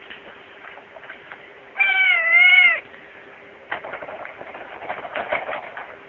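A grey tabby kitten mewing once, a call about a second long that wavers in pitch. It is followed by a couple of seconds of scattered clicks and rustles.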